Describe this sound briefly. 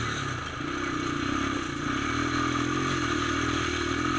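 Sport quad's engine running steadily as it is ridden along a gravel trail, easing off and picking up again several times, over a constant rattle and crunch of gravel under the tyres.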